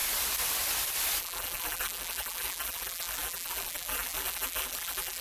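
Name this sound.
rain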